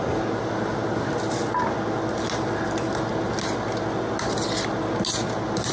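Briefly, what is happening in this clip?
Spoon stirring a bowl of raw fish salad in coconut milk, clinking and knocking against the bowl at irregular moments.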